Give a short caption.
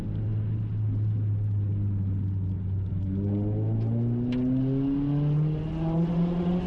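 Renault Clio 3 RS 197's 2.0-litre four-cylinder engine heard from inside the cabin.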